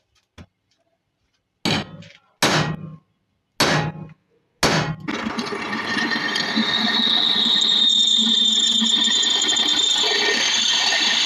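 Four sharp metallic knocks, about a second apart, each ringing briefly. Then a drill press runs with a twist bit boring through the cleaver's steel tang: a steady grinding whir with a thin high whine, cutting off suddenly near the end.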